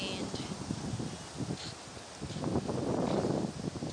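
Wind gusting on the microphone over small waves washing onto a sandy beach, the buffeting swelling in the last second and a half.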